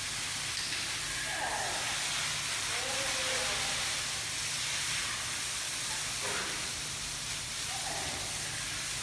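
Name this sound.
hose spray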